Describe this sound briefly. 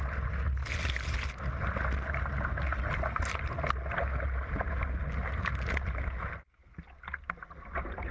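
Water rushing and splashing along a surfski's hull as it surfs waves, with wind buffeting the bow-mounted camera's microphone.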